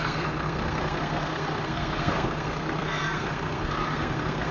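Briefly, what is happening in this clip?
An engine idling steadily with an even low hum, while birds call in short arched calls several times over it.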